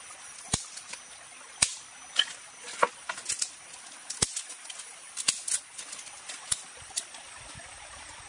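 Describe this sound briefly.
Dry wooden sticks knocking and clattering as firewood is dropped and arranged.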